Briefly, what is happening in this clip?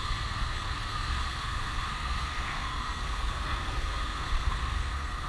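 Motorbike riding along a street, heard from the rider's seat: a steady rush of wind on the microphone over a low engine and road rumble.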